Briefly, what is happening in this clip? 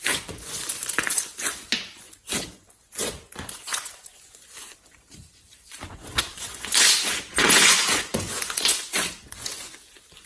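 Glossy slime mixed with clay being squished, stretched and folded by hand.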